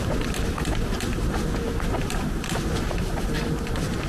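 Footsteps and handling noise from someone walking on brick paving while holding a camera: irregular sharp clicks and taps, about two or three a second, over a low rumble.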